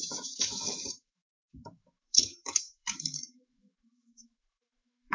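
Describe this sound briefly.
Small discs clicking and knocking against each other and the table as they are gathered and stacked by hand: a string of sharp clacks.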